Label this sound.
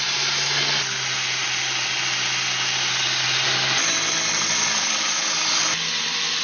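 belt grinder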